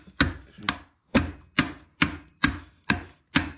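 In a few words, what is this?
hammer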